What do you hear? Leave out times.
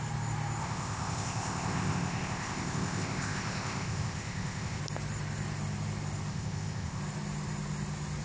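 Steady low hum of an idling vehicle engine.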